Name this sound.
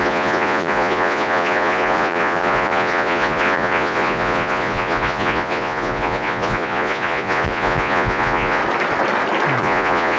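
applause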